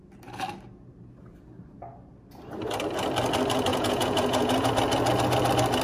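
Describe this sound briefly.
Bernina sewing machine stitching a straight seam in a fast, even run of needle strokes.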